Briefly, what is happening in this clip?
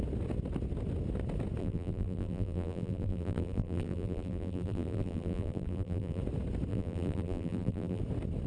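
Touring motorcycle cruising at steady highway speed: a constant low rush of wind on the microphone mixed with engine and road noise, with no change in pace.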